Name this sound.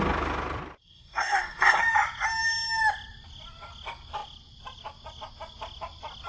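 tractor engine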